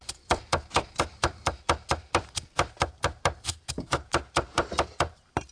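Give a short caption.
Cleaver chopping garlic cloves on a thick wooden chopping block.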